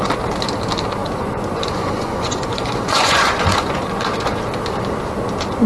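Plastic cheese-slice package rustling and crinkling briefly about three seconds in as it is handled, with a few small ticks after it. A brief low vocal sound near the end.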